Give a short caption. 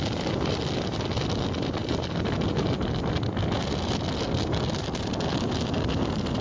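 Wind buffeting the microphone on a moving motorcycle, over the steady running noise of the bike and its tyres on the wet road.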